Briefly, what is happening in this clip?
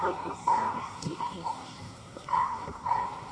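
Backyard chickens calling, a rooster among them.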